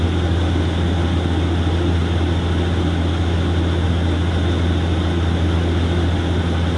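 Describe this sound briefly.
Cabin drone of a DHC-8-Q400's Pratt & Whitney PW150A turboprops and six-bladed propellers in cruise: a loud, steady low hum.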